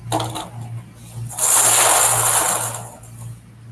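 White lottery balls tumbling and rattling inside a hand-cranked metal lottery drum as it is turned, a burst of about a second and a half starting about one and a half seconds in.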